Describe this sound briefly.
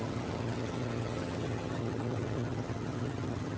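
1330-horsepower Komatsu marine diesel driving a waterjet boat at speed: a loud, deep, steady exhaust drone over the rushing water of the wake. The engine note shifts slightly a few times.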